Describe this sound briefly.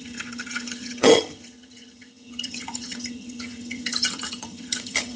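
Juice dripping and trickling from a mesh sieve into a plastic bowl as fruit pulp is pressed through it with a spatula, over a steady low hum.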